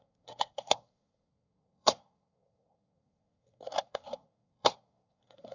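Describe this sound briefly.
Hand-cocked, belt-fed toy gun being pulled back and fired again and again.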